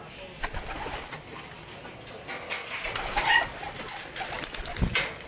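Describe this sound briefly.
Pigeons in a loft.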